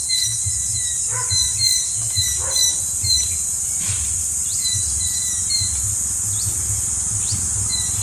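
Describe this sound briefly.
Small birds chirping, short calls repeated many times, over a steady high hiss and a low rumble.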